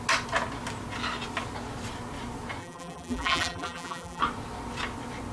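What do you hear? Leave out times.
Bolts being tightened into a wooden table frame by hand: irregular clicks and scrapes of the tool and metal parts, in short clusters with pauses between.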